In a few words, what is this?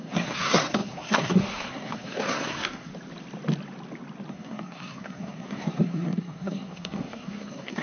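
kayak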